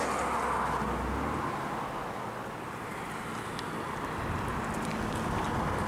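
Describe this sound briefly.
Passing road traffic.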